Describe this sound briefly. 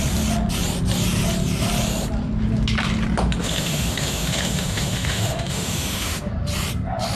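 Aerosol spray paint can hissing as paint is sprayed onto a wall in long, steady passes.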